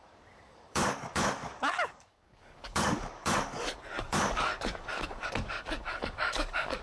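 Pretend gunfire in a finger-pistol shootout: sharp shot sounds in a burst of three about half a second in and three more from about two and a half to four and a half seconds in, one with a short voiced cry. After that, a quick run of small clicks from running footsteps and the camera jostling.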